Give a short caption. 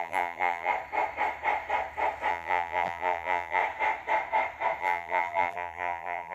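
Onboard WOW sound decoder in an On3 model steam locomotive, playing a steady, even rhythm of steam exhaust chuffs through the model's small speaker as the locomotive pulls its train.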